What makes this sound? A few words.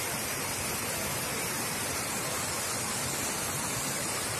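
river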